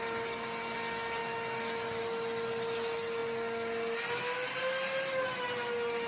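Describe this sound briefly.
Canister vacuum cleaner running with a steady whine while its brush nozzle is drawn over a dog's fur.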